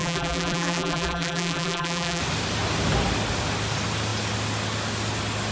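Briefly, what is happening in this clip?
Ryko SoftGloss MAXX 5 soft-touch rollover car wash at work.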